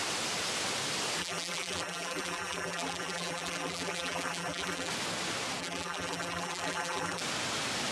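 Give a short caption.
Waterfall rushing steadily, heard close up from the brink as the water plunges into the pool below.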